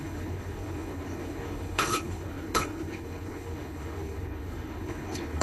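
Metal spatula stirring a thick stew in a metal wok, clinking sharply against the pan three times: twice in the middle and once near the end. A steady low hum runs underneath.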